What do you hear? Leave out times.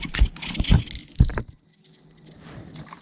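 Water sloshing against the hull of a small inflatable fishing craft, with irregular knocks, bumps and scrapes of a fly rod and line being handled while a small fish is brought in alongside.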